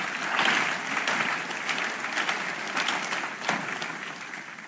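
Large congregation applauding, dying away near the end.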